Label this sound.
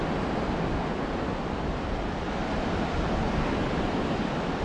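ocean waves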